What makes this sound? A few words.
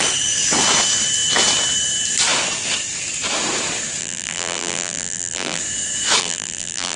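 leaf rustling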